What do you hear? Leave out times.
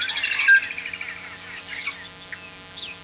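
Wild birds chirping and whistling.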